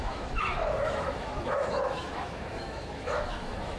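A dog barking three times, about a second apart, each short bark dropping in pitch.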